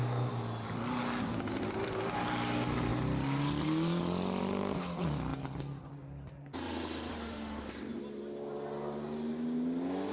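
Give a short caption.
Hillclimb race cars driven hard past the roadside, their engines revving high and dropping back with each gear change, so the note rises and falls many times.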